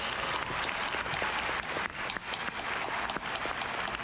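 Large audience applauding, a dense patter of many hands clapping.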